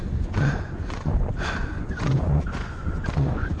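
A horse cantering on grass, its hoofbeats coming in a steady rhythm over a rush of wind on the rider-mounted camera.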